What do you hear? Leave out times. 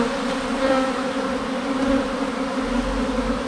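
Honeybee swarm humming, a dense steady drone of many wingbeats at one even pitch, with a couple of brief knocks.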